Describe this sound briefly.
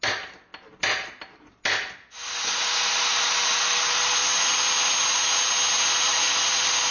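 Five sharp metallic clicks of a center punch marking hole locations on a steel mounting plate.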